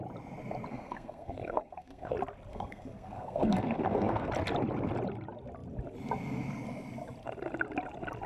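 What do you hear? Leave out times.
Scuba regulator breathing heard underwater: a hissing inhale through the regulator.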